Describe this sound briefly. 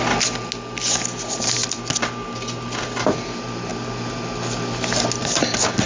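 Trading cards being handled: cards sliding and shuffling against each other, with small clicks and plastic scrapes as a card goes into a rigid clear plastic holder.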